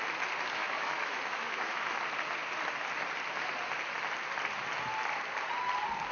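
Theatre audience applauding, a steady dense clapping that begins to die away near the end.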